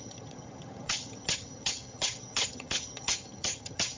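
Hammer blows on a printer's plastic housing and metal frame, breaking the plastic off. One blow at the start, then after a short pause a steady run of sharp strikes, about three a second.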